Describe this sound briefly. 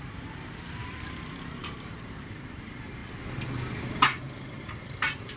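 Fish deep-frying in a large karahi wok over a gas burner: a steady sizzle of the oil over a low burner rumble.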